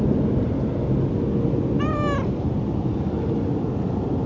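A cat gives one short meow about two seconds in, its pitch rising then falling, and begins another right at the end, over a steady low rumble.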